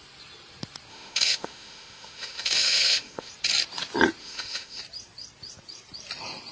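Animal sounds at a kill, where a spotted hyena is feeding on a live impala. There are several short, rough, noisy bursts, then one short low call about four seconds in, followed by a rapid run of faint clicks.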